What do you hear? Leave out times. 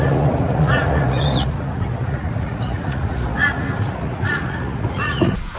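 A crow cawing repeatedly in short, harsh calls, some in quick pairs, over a low steady hum.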